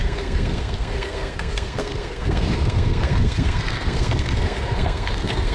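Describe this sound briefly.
Wind buffeting the microphone over the rolling crunch of tubeless Schwalbe G-One gravel tyres on a gravel path, with scattered small clicks of grit.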